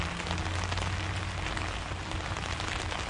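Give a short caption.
Steady patter of falling water on a surface, like rain.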